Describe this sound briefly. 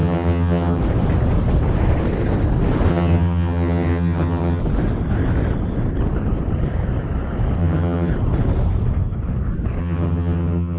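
Wind buffeting the camera's microphone as a skier glides downhill at speed, mixed with the hiss of skis running over groomed snow.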